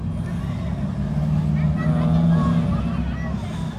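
Steady low rumble of a cruise boat's engine under way, with people's voices in the background.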